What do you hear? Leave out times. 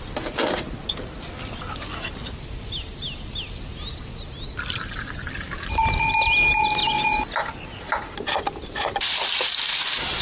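Food-preparation sounds: scattered clicks and clinks of a metal ladle and aluminium pot.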